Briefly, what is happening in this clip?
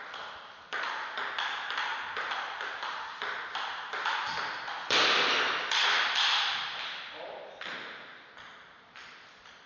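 A table tennis rally.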